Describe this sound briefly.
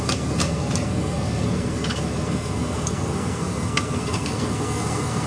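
Ford 6.4 L Power Stroke twin-turbo V8 diesel running at a steady idle with freshly installed turbos, a continuous low rumble. A few faint clicks come through over it.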